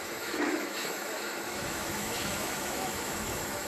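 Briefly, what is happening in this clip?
Steady hiss of steam from a stationary small tank steam locomotive.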